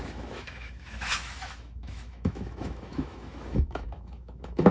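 Cardboard gift box and its ribbon being handled as the box is opened: a brief rustle of ribbon and paperboard about a second in, then a few light taps and knocks of the box, the sharpest one near the end.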